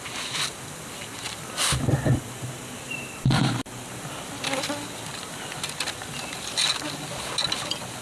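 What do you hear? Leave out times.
A flying insect buzzing close by, coming and going.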